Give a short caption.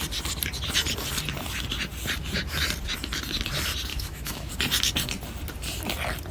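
Pug puppies playing and wrestling: soft scuffling and snuffling with many small clicks.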